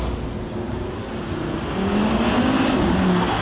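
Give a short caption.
A modified car's engine revving as it accelerates away.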